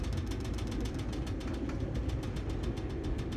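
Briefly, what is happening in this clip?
Tram running at speed on forest track, heard from inside the vehicle: a steady rumble of wheels on rail.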